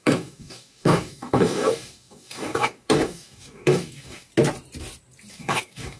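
Wooden spatula scraping and knocking against a frying pan while stir-frying sliced bamboo shoots and tempeh, in quick repeated strokes, about one to two a second.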